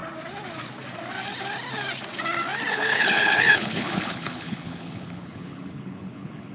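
Radio-controlled electric speedboat running fast, its high brushless-motor whine on a 6S pack rising in pitch and loudness to a peak about three and a half seconds in, then dropping away abruptly to a lower hum.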